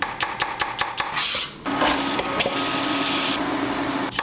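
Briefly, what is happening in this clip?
A run of kitchen food-prep sounds in turn.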